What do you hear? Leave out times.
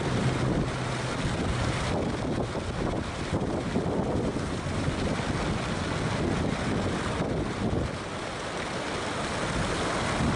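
Steady rushing noise of wind buffeting the microphone over the rippling water of a fountain pool, rising and falling a little in strength.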